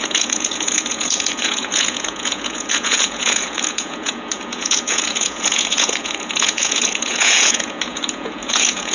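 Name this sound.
plastic wrapper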